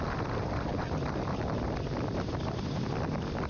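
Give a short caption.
Steady wind rush buffeting the microphone of a sport motorcycle at highway speed, with the bike's engine running underneath.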